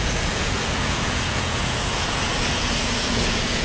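Steady outdoor city traffic noise with a low rumble, and a faint engine hum joining about three seconds in.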